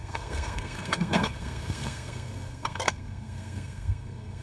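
Glass and china dishes clinking as they are handled in a box: two short clusters of light clinks, about a second in and about three seconds in.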